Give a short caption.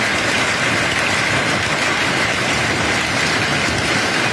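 Many power looms running together, weaving cloth: a loud, steady, dense mechanical clatter with no pause.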